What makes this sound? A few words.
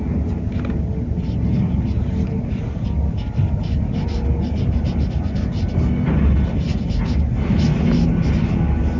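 paintbrush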